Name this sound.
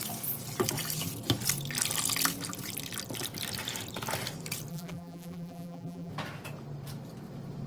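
pouring and stirring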